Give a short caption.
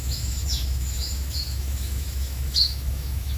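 A bird singing a long run of quick, repeated high falling notes, over a steady low rumble.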